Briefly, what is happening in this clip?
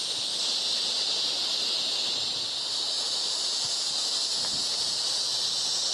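Insect chorus: a loud, steady, high-pitched buzz with no breaks.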